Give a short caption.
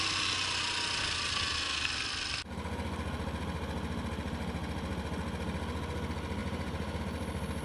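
Honda Super Cub 50's small single-cylinder four-stroke engine running while the scooter is ridden, over a steady rushing noise.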